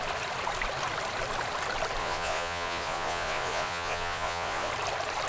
Soundscapes > Nature
Bachlauf Sound
Ein Bachlauf in Mecklemburgvorpommern Deutschland. Aufgenommen mit Tascam. A stream in Mecklenburg-Western Pomerania, Germany. Recorded with Tascam.